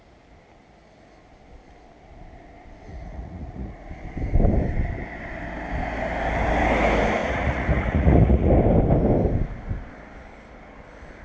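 A car approaching and passing close by: engine and tyre noise grows over several seconds, stays loud for a few seconds past the middle, then falls away quickly near the end.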